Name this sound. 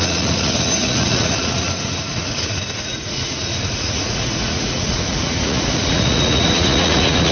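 freight train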